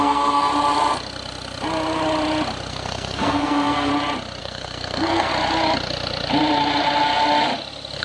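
Radio-controlled speedboat's motor whining in bursts of about a second each, five times, as the throttle is pulsed on and off; each burst holds one steady pitch that rises briefly as it spins up and sags as it stops.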